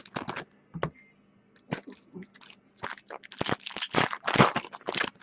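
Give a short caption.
Foil trading-card pack wrappers crinkling and tearing as packs are ripped open by hand. Quick irregular crackles.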